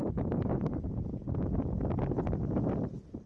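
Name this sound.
wind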